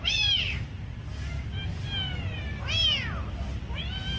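Young kitten meowing: four meows about a second apart, each rising then falling in pitch, the first and third the loudest.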